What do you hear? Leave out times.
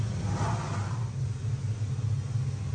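Steady low mechanical rumble, like a large fan or motor running.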